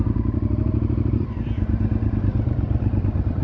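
Honda sport bike engine running steadily, without revving, as the motorcycle rolls slowly.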